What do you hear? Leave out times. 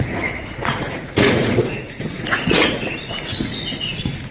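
Footsteps on a stony floor.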